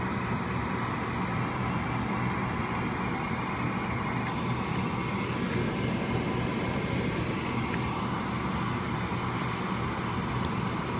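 Steady mechanical hum, fan-like, with a few faint high ticks about halfway through.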